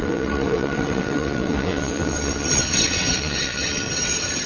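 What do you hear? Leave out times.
Hakone Tozan Railway Moha 1 and Moha 2 electric cars pulling slowly into the station.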